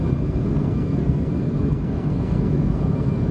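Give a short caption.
Cabin noise of a Boeing 757 rolling down the runway after landing: a steady roar and rumble from its Rolls-Royce RB211 jet engines and the wheels on the runway, with a faint steady whine above it.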